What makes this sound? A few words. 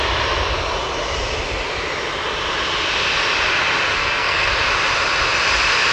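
jet engine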